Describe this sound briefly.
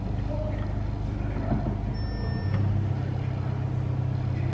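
Golf 8 GTI's turbocharged 2.0-litre inline-four idling steadily, heard from inside the cabin.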